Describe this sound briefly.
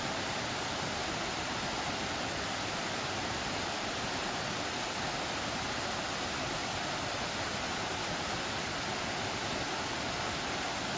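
Tiered waterfall cascading over rock ledges into a plunge pool: a steady, even rush of falling water.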